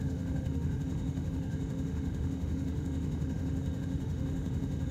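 Steady engine and tyre noise of a vehicle driving along a paved road, heard from inside the cab: an even low rumble with a constant hum.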